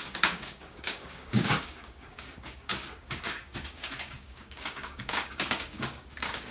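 Irregular footsteps with small knocks and creaks on the floor of an old house, one heavier thump about one and a half seconds in.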